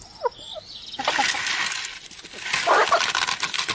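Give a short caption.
Domestic hens clucking as they peck and scratch at scattered feed.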